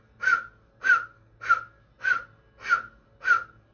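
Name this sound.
breathing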